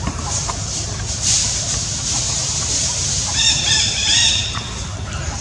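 A bird calls: a run of short pitched notes lasting about a second, starting about three and a half seconds in, over a steady low rumble.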